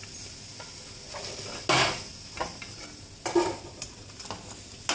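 Perforated steel ladle knocking and scraping against a kadai while fried puffed-rice fryums are lifted out of hot oil, over a faint sizzle of frying. The sharpest knock comes about two seconds in, with a few lighter ones later.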